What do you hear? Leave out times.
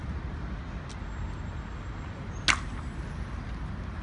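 Evzone guards' hobnailed tsarouchi clogs stamping on marble paving during their slow ceremonial march.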